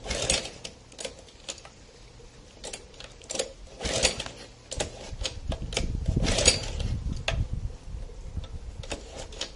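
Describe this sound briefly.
Small four-stroke engine converted to run on pure hydrogen gas being pull-started: a series of clicks and short cranking tugs.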